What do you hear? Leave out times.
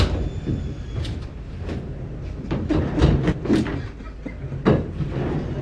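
Office chair moving around inside an empty cargo van: caster wheels rolling on the floor with a run of sharp knocks and thumps, the loudest one late on.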